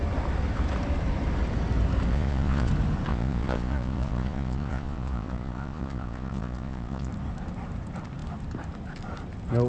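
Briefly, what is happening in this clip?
Footsteps crunching on a gravel road as people walk leashed dogs.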